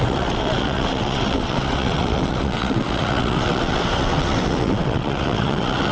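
Loud, steady wind noise buffeting the microphone, mixed with the wash of small waves breaking on a lakeshore.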